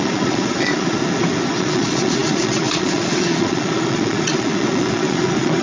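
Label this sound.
chopsticks on pan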